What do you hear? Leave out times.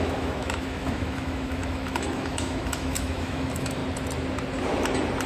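Irregular light clicks and taps of a hand tool working a screw on the metal coupling between a greenhouse film roll-up motor's shaft and the roll-up tube, about a dozen in all.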